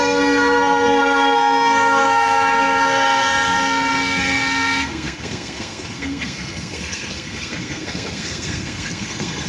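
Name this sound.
freight train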